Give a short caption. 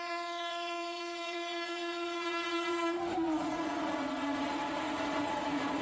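WAP-7 electric locomotive horn: a short blast.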